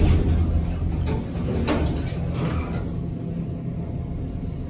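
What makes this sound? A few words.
elevator door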